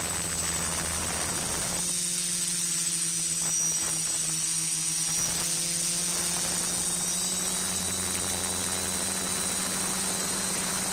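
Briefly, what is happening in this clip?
Multicopter's electric motors and propellers buzzing steadily close to the onboard camera, with a lower hum that comes and goes as the craft manoeuvres and a thin high whine throughout.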